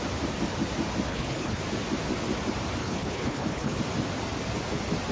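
Inglis Falls in heavy flow: a loud, steady rush of water plunging onto boulders.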